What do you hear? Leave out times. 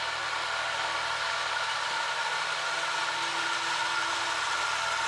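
Zetor 7011 tractor's four-cylinder diesel engine running steadily under load while plowing snow.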